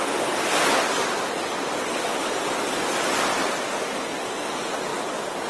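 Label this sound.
wind noise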